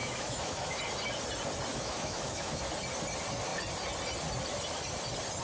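Glass bottles being crushed in a 16 by 24 inch jaw crusher: a steady, fairly faint crunching and clinking of breaking glass with no let-up.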